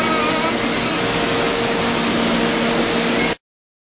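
Loud, steady rushing noise with a faint steady hum underneath and a few brief high whistles, cutting off abruptly about three and a half seconds in.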